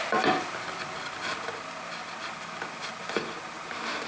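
Wheel marking gauge handled and set against a wooden board: a couple of sharp clicks and knocks just under half a second in, then faint scratching as the gauge's cutting wheel scores a line, with single taps about three and a half seconds in and near the end.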